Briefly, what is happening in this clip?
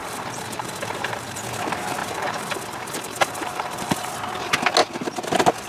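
Small foam paint roller rolling primer onto a boat's floor, a soft rasping swish, with several sharp clicks and knocks from the roller and its wire frame against the deck.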